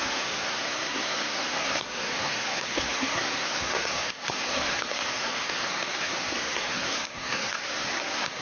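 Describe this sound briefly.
Shallow river running steadily over a gravel bed, with scattered light clicks and splashes.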